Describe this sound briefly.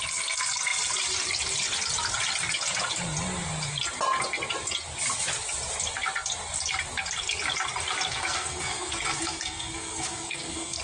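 Coconut milk being poured and strained through a plastic colander into a metal basin: steady splashing and trickling of liquid, with wet squelches from the grated coconut pulp being worked by hand in the strainer.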